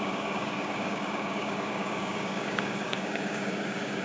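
Vehicle engine idling with a steady hum, heard from inside a car's cabin, with a few faint clicks about two and a half seconds in.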